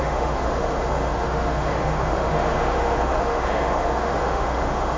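Steady background noise with a low hum, and a faint, short, high-pitched tone that repeats four times at even spacing, about every two seconds.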